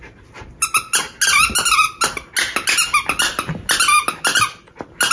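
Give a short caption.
Squeaker inside a plush toy squeezed by a schipperke puppy's bite. Soft rustling first.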